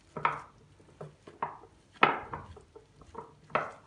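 A wooden spoon pressing and scraping semolina halva into a cling-film-lined glass bowl: a string of short soft knocks and scrapes, the loudest about two seconds in.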